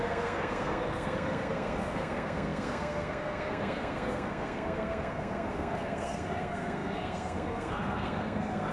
Frederiksberg, Denmark - Copenhagen metro
The Copenhagen metro, into the Fasanvej station. It's very quiet because Danish people use bikes to commute.
16 April 2019, 10:30